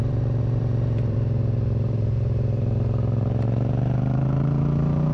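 Yamaha MT-07's parallel-twin engine, through a full Akrapovič exhaust, running steadily under way. The engine note sags slightly mid-way, then rises gently near the end.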